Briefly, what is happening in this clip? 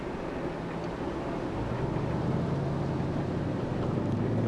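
Diesel engines of an armored vehicle column running steadily.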